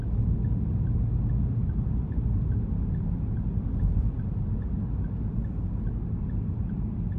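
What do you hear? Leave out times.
Car pulling away from a stop.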